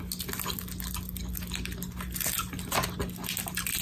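Crisp, crunchy crackling of a whole head-on fried shrimp's shell being pulled apart by hand, with chewing, in short scattered crackles close to the microphone.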